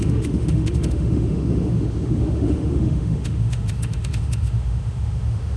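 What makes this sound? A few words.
rumble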